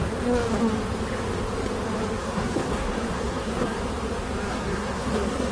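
Honeybees buzzing steadily around an opened hive, many of them in the air as the colony is disturbed.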